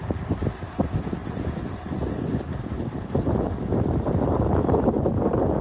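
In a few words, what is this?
truck engine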